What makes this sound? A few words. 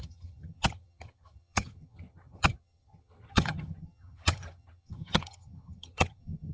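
knocking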